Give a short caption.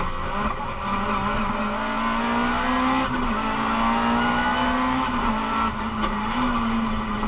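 Rally car engine heard from inside the cabin, driven hard on a stage, its revs climbing and falling again and again through the gears.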